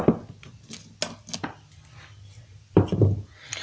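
Handling noise: a few scattered clicks and knocks as hands pull blue painter's tape off a metal-leafed fishing lure and crumple it, with a louder cluster of crackles about three seconds in.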